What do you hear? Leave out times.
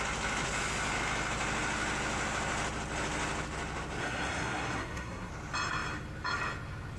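A steady low hum of an idling engine.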